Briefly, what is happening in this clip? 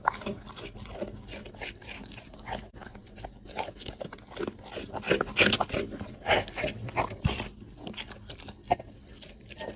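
A dog chewing and smacking its mouth over pieces of grilled fish, with many small wet clicks.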